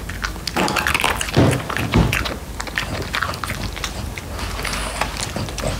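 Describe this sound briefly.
Boston terrier gnawing and chewing a treat held between its paws: faint, irregular crunches and wet clicks of teeth on the chew.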